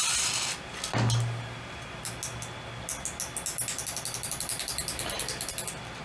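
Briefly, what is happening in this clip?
Short hiss from an aerosol spray can, a single sharp knock.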